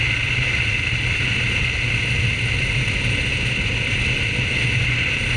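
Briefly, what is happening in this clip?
BMW R1200GS motorcycle cruising at steady road speed: its flat-twin engine runs under a constant rush of wind on the microphone.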